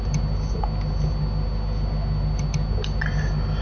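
A few scattered computer mouse and keyboard clicks, short and sharp, over a steady low electrical hum with a thin high whine.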